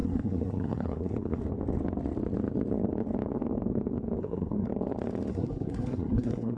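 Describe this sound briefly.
Falcon 9 rocket engines heard from the ground during ascent: a steady low rumble with a rough crackle running through it.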